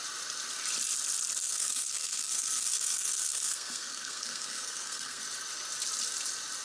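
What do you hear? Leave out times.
Kitchen sink faucet running steadily, the stream splashing over a cloth and hands being washed under it.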